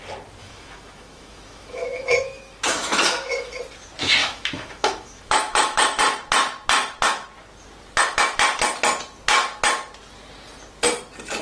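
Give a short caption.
Hand tools knocking and clinking on the metal parts of a 1937 Lister D engine being dismantled.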